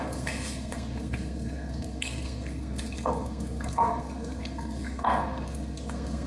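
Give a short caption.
Wet slaps and plops of hands squeezing and turning chicken drumsticks in a thick yogurt marinade in a glass bowl.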